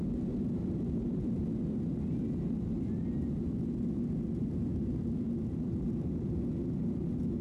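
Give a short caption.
Cabin noise of a Boeing 737-900ER on takeoff, heard from a window seat behind the wing: its CFM56-7B engines at takeoff thrust give a steady, loud, low rumble.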